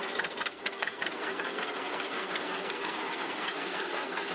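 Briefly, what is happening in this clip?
Antique belt-driven rice threshing machine and the old tractor engine powering it, running steadily with a dense rapid clatter over a constant hum.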